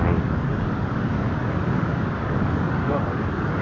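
Steady rushing outdoor noise of wind and surf, with a couple of brief faint voices.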